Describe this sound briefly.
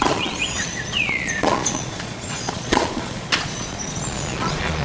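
Tennis balls struck by rackets in a rally on a clay court.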